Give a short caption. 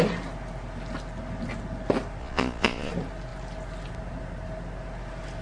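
Wooden spatula stirring and scraping thick risotto in a metal frying pan.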